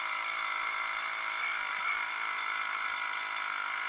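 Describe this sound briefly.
80cc two-stroke motorized-bicycle engine running steadily while riding.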